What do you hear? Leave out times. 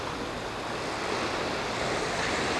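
Sea surf washing against the rocks, a steady rushing noise that swells and eases slightly.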